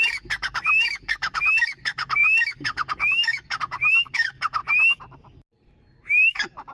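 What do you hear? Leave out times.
Grey francolin calling.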